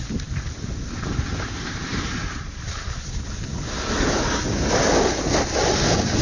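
Wind buffeting the camera microphone while snowboarding, with the snowboard's edge scraping and hissing over packed snow. The scraping gets louder from about four seconds in.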